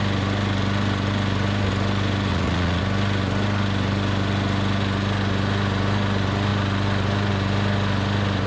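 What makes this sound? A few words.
lawn mower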